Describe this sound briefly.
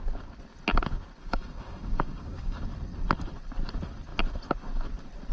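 Footsteps on gritty concrete.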